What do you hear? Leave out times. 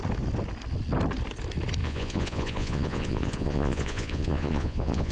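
Wind buffeting the action camera's microphone over the clatter of a 2018 Orbea Rallon full-suspension mountain bike descending a rough trail, with many small knocks and rattles.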